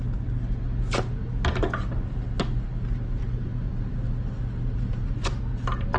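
Drywall gypsum core snapping as pieces are broken off the face paper of a hot patch: a handful of sharp, separate cracks over a steady low hum.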